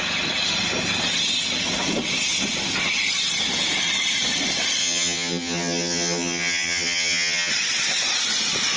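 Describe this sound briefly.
LMS Coronation class steam locomotive 'Duchess of Sutherland' hissing steadily as steam blows from its open cylinder drain cocks while it moves slowly, with a low rumble and scattered clanks from the wheels and running gear.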